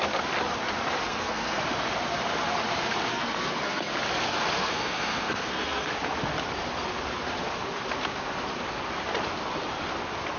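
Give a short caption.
Steady rushing of water, like a small cascade into a pond, with a few short clicks and knocks over it.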